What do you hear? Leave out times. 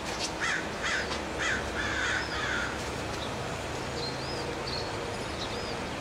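Birds calling, crow-like: three runs of several short calls, with fainter higher chirps in between, over a steady background noise.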